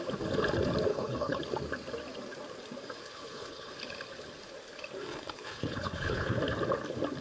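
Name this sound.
scuba bubbles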